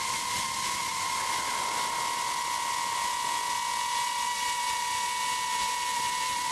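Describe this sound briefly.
F450 quadcopter's motors and propellers whining at a steady pitch over a constant rushing hiss as the craft descends.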